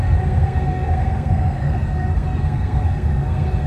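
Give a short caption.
Dubai Metro train running between stations, heard from inside the passenger car: a steady low rumble with a constant faint whine over it.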